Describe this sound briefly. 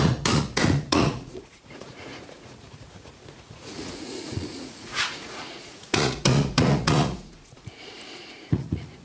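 A handheld mallet striking the heel and sole of a bare foot in rapid runs of taps, several runs in all, with quieter rubbing and handling between them.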